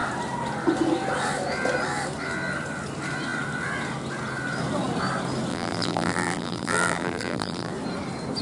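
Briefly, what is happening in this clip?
Birds calling in short, repeated calls in quick runs, with fainter high chirps among them.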